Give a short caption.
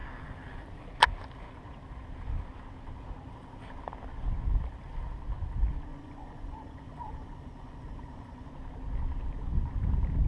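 Wind buffeting the camera's microphone with a low, gusty rumble during a cast and retrieve with a baitcasting rod.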